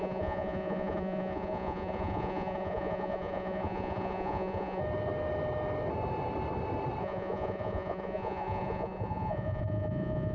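Ambulance siren sounding a two-tone hi-lo call, switching pitch about once a second, over the rushing noise of a passenger train's coaches passing a level crossing. The train noise drops away near the end and a low engine rumble rises.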